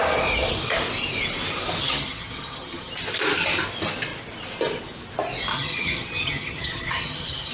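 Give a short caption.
Water trickling and dripping through a funnel and hose as a jug tops up a live-steam locomotive's boiler through its blowdown valve.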